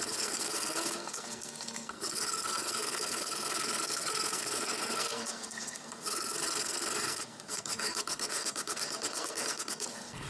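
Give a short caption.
Hand file scraping across a brass hammer head clamped in a vise.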